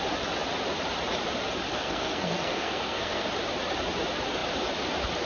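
Steady rush of a mountain stream, an even wash of flowing water.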